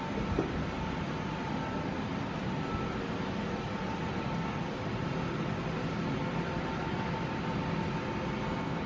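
Steady machinery hum with a faint high tone running through it, and a single short knock about half a second in.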